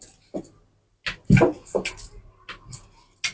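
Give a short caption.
Wooden rolling pin and wooden board knocking as puri dough is rolled out and handled: a string of irregular soft knocks.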